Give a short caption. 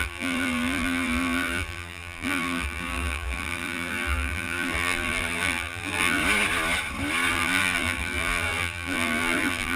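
Dirt bike engine under load on a trail.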